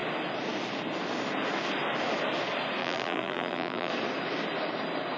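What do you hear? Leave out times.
Airbus A320-232's two IAE V2500 turbofan engines running as the jet rolls past on the runway.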